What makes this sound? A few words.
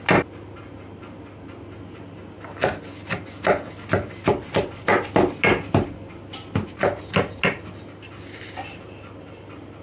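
knife cutting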